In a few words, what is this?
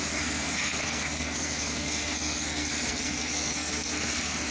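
aerosol spray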